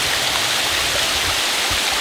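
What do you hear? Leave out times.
Shallow forest stream running and trickling over stones in a steady rush of water. The sound changes abruptly a few times as it cuts between spots along the stream.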